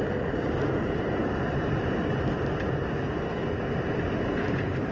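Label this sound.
subway train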